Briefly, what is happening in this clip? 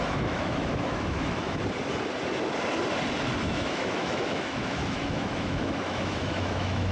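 Passenger airliner engines, a loud steady rush of engine noise.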